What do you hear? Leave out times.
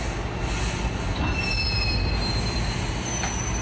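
Train out of sight on the line, heard as a steady low rumble.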